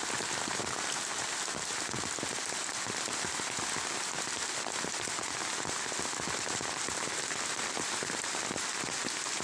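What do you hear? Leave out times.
Rain falling on dense tree and crop leaves and on a puddled mud track: a steady hiss full of sharp drop splashes.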